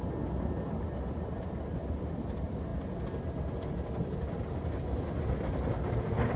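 Automatic car wash brushes spinning and scrubbing across the car with water spraying, heard from inside the car as a steady low rumble. Near the end a few louder slaps come through as the brushes hit the glass.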